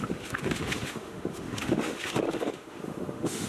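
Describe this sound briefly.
Shallow muddy water splashing and sloshing in irregular bursts as hands churn and scoop through it.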